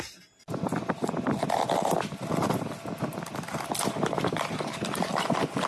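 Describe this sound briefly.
Cardboard shipping box being handled and opened by hand: a dense rustling, scraping and crackling of cardboard with many sharp taps and knocks.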